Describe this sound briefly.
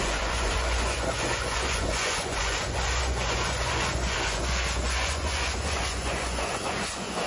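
High-pressure water jet from a pressure-washer wand hissing and spattering steadily against the mud-caked spare wheel and rear body of a Jeep.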